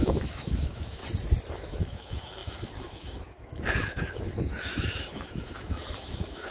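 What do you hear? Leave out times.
Spinning reel being cranked as a hooked rainbow trout is reeled in, with wind buffeting the microphone.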